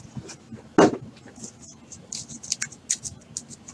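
Trading cards in plastic sleeves and top loaders being gathered and handled: a sharp tap about a second in, then a run of light plastic clicks and rustles.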